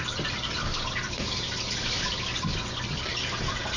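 Fire patty fire starter burning with a soft steady hiss and scattered faint crackles, one sharper pop about one and a half seconds in.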